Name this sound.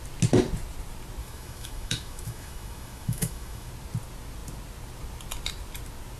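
hand tools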